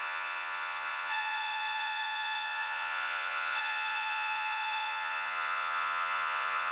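Sound-equipped model class 280 (V 80) diesel locomotive pulling its train: two horn blasts of about a second and a half each, over its steady diesel running sound.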